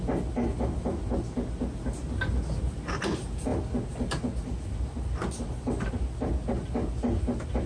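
A new front CV axle on a Kia Forte being turned and worked into place so its splines line up, giving an irregular run of short knocks and clicks, about two a second, the loudest about three seconds in. A steady low rumble runs underneath.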